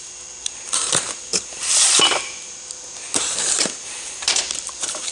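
Small cardboard parts box being handled and opened by hand: flaps and packing rustling and crinkling in short irregular bursts, with a few light clicks and knocks.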